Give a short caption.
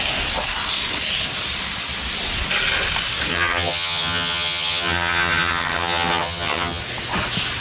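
Water spraying from a hose nozzle onto freshly caught cobia to wash off their slime. The spray swells and drops several times.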